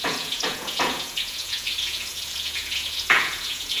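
Hot oil sizzling and crackling as batter-coated slices deep-fry in a black wok, with a louder pop about three seconds in.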